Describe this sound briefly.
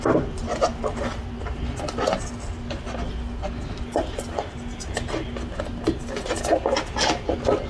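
Thin flexible plastic chopping mat rubbing and rustling as it is slid through the wire rings of a metal napkin holder, with scattered small clicks and taps.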